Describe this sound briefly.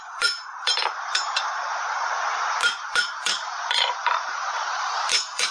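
Blacksmith's hand hammer striking square bar stock held in tongs on an anvil, each blow ringing.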